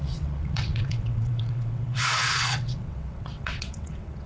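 A man pronouncing the letter sound for F: one short, clipped "fff" hiss about two seconds in, with no vowel added.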